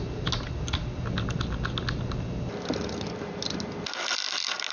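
Light, irregular clicks of small engine parts and a wire-mesh intake screen being handled on a small jet engine, then about four seconds in a short spell of a cloth rubbing briskly over a steel engine part.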